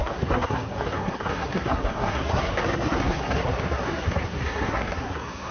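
Wind rushing and buffeting against the microphone of a moving vehicle, a dense low rumble that rises and falls unevenly.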